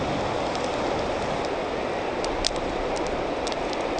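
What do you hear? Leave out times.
A heap of straw burning: a steady rushing noise with crackles and pops.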